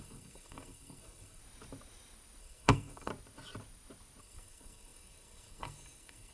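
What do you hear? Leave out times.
Lego Technic plastic parts being handled and pressed together on a tabletop: scattered light clicks and knocks.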